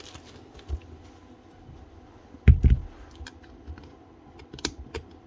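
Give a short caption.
Hands handling cordless drill parts.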